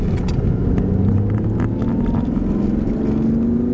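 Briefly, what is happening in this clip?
Aston Martin DBS's 5.9-litre V12 heard from inside the cabin, accelerating hard out of a corner with its note rising steadily.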